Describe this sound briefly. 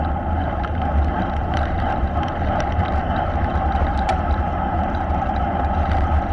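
Wind rushing over the microphone of a camera carried at racing speed in a bunch of road cyclists, mixed with the noise of tyres on asphalt: a steady rush with a hum.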